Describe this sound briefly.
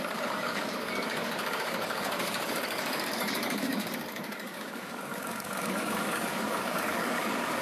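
HMT tractor's diesel engine running steadily.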